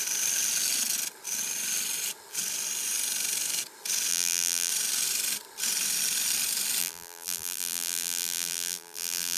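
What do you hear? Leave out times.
A wood lathe starts up and spins a segmented wooden disc with a steady motor hum.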